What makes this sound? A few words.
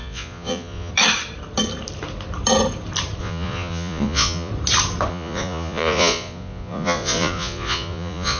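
spoons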